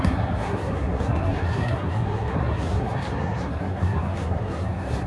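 Steady low rumble of city street background noise, with faint light taps over it.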